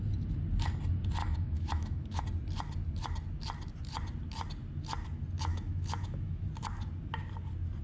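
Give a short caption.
Chef's knife slicing a green onion on a wooden cutting board.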